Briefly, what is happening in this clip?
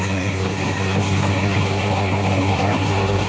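Preet 987 combine harvester running steadily under load as it cuts and threshes a standing crop: its engine and threshing machinery make a continuous mechanical noise over a strong, steady low hum.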